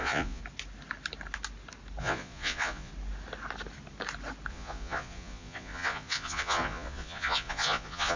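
Thin plastic film lid being peeled and handled on a freshly microwaved instant rice tray: irregular crinkling and crackling clicks.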